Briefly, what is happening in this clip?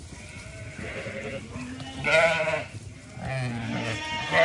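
A flock of Zwartbles sheep, ewes and lambs, bleating.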